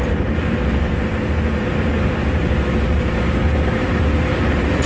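Car on the move: a steady low engine and road rumble with a faint steady hum over it, and one short tick near the end.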